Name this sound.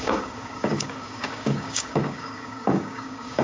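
cigarette lighter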